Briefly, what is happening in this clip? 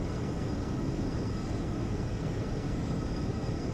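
Helicopter in steady flight: a loud, constant rotor and engine rumble with a steady high-pitched whine over it.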